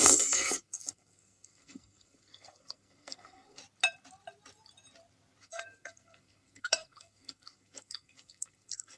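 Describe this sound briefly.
Close-miked eating of soupy instant noodles with vegetables: soft chewing and wet mouth clicks throughout.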